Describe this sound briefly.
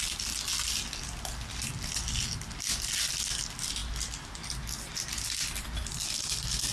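Soft, irregular crinkling and crackling of papery skins as small garlic cloves are peeled by hand.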